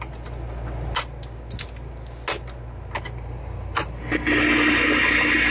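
Small clicks of pliers working the pull-on power knob of a 1978 Hitachi 9-inch solid-state color TV, then a sharp switch click about four seconds in. The set then comes on at reduced voltage with a loud rush of static hiss and buzz. After about a second and a half this drops to a lower steady hum.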